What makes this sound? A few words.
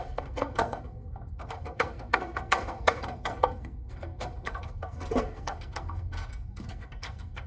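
ratchet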